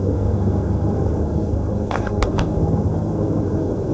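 Truck's engine and cab noise droning steadily while driving, heard from inside the cab. A few sharp clicks sound about two seconds in.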